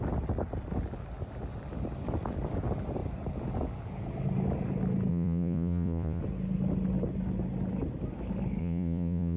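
Boat engine running in a low rumble, with wind buffeting the microphone; about halfway through a steady low hum comes in and holds.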